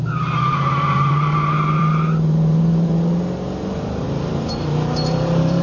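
1971 Plymouth Satellite's V8 under full-throttle acceleration, heard from inside the cabin, with the rear tyres squealing in wheelspin for about two seconds near the start. About three and a half seconds in, the engine note drops away briefly as the automatic gearbox is shifted by hand, then the revs climb again.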